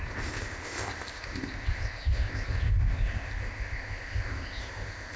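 Outdoor pasture ambience: low, irregular thumps and rumbles from walking with the camera, loudest just after the start and again near the end, with faint high chirping in the background.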